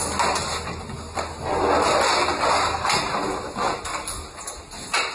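Wire dog crate clinking and rattling several times as dogs nose and paw at its bars, with a louder scuffling noise about one and a half to two and a half seconds in.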